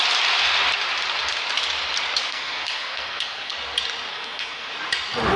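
Ice hockey arena ambience: a steady hiss of rink and crowd noise, slowly fading, with scattered sharp clicks.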